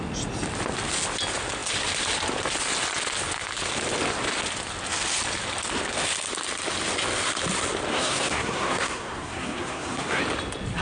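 Footsteps crunching through dry leaf litter and twigs, with brush and clothing rustling, as several people move through undergrowth. The crunching is busiest through the middle and eases near the end.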